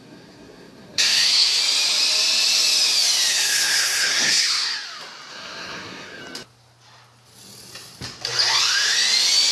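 Sliding compound miter saw started and run through a yellow cedar plank, its whine falling in pitch during the cut before the blade spins down. It starts up again about eight and a half seconds in for the next cut.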